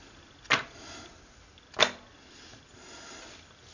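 Two short, light clicks about a second and a half apart, from hands handling a silicone resin mold and a small plastic measuring cup on a tabletop, over faint room hiss.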